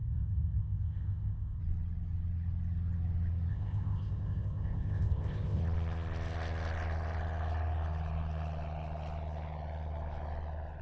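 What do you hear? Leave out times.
Single-engine propeller light aircraft's piston engine running at high power as the plane rolls along the runway, swelling louder as it passes.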